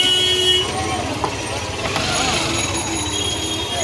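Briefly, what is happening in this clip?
Busy street ambience: many voices chattering over a steady traffic rumble.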